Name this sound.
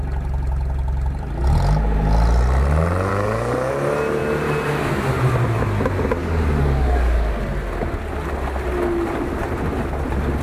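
car engine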